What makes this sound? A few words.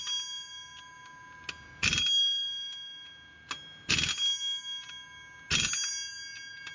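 impact wrench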